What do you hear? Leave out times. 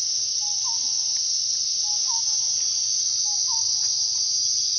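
Steady high-pitched buzzing of an insect chorus that never lets up.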